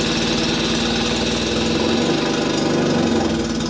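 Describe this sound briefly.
Fiat X1/9's inline-four engine running with the car in gear on jack stands, driving the rear hub, still untuned and a bit rough.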